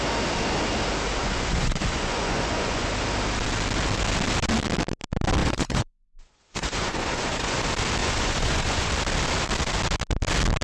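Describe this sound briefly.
Loud, even hiss and static from an analog FPV video receiver's audio channel, broken by a number of brief, abrupt dropouts.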